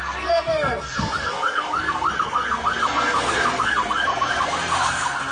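Siren in a fast yelp: a tone sweeping up and down about four times a second, after a few falling swoops in the first second.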